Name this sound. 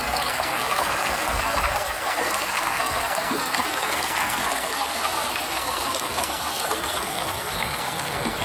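stream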